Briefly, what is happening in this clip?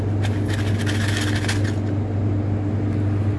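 Metal spatula scraping and tapping against a small platinum crucible as granular sodium peroxide is spooned in: scattered light clicks and scrapes in a few short clusters. A steady low electrical hum runs underneath.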